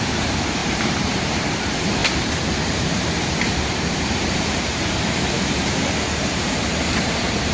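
Steady rushing roar of a waterfall and river, an even unbroken noise, with a faint click about one and a half seconds in.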